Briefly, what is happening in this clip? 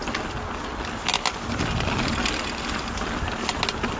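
Mountain bike riding fast down a forest singletrack: knobby tyres rolling over dirt, roots and stones with a continuous low rumble, and the bike rattling in many short sharp clicks as it goes over the bumps.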